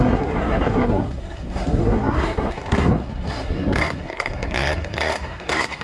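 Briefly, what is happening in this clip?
Generic Trigger SM 50's 50cc two-stroke engine (Minarelli AM6) through an aftermarket Turbokit exhaust, heard on board while riding. It revs up through the gears in rising sweeps of pitch.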